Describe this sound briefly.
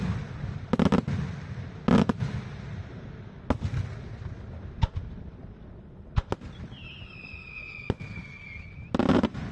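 Daytime aerial fireworks: an irregular, rapid string of shell bursts and firecracker bangs.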